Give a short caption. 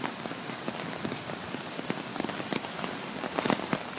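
Steady heavy rain mixed with the rush of a flooded river in spate.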